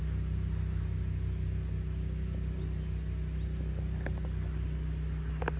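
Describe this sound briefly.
Kawasaki Ninja 400's 399 cc parallel-twin engine idling steadily.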